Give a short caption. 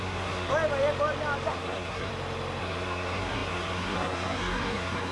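Diesel engine of an ACE hydra mobile crane running steadily close by.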